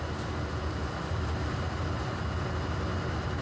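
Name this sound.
background noise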